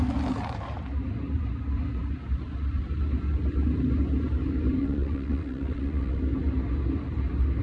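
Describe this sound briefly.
Steady low rumble of road and wind noise from travelling along a highway, with a steady low hum underneath.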